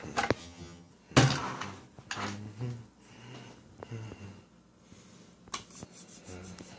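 Hard objects being handled: a few sharp clacks and knocks, the loudest about one and a half seconds in, with rubbing and shuffling between them.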